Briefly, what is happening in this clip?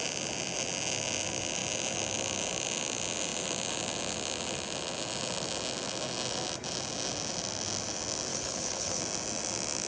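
Wire-feed (MIG) welding arc.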